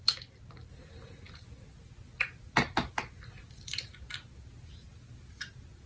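Mouth sounds of dry Argo cornstarch being eaten off a spoon and chewed: scattered sharp squeaks and crunchy clicks, bunched together a little before the middle and thinning out toward the end.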